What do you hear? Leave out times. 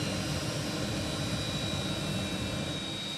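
Jet-powered rocket car's engine blasting flame at a van.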